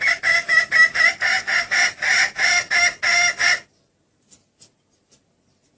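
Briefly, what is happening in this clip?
Female junglefowl (ayam hutan) clucking and cackling.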